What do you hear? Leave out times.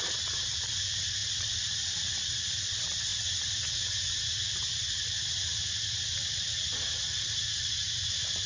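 Steady chorus of insects, a continuous high-pitched buzz that does not change, over a low steady rumble.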